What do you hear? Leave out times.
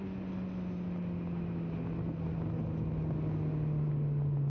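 Citroën Saxo VTS's four-cylinder engine, heard from inside the cabin, driven hard on track, its pitch rising and falling with the revs.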